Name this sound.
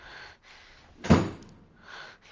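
footsteps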